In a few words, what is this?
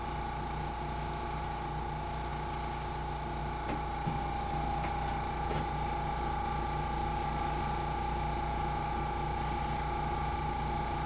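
air compressor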